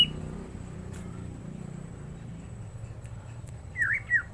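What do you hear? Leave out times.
Greater green leafbird (cucak hijau) calling in its cage.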